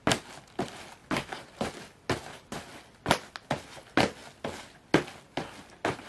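Cardboard Ugg boot box being crushed flat, crunching and crackling in even, repeated presses about twice a second.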